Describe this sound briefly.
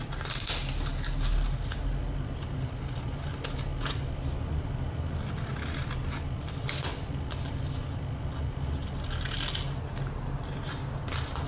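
Small scissors snipping triangles out of the edge of a strip of adhesive wound plaster.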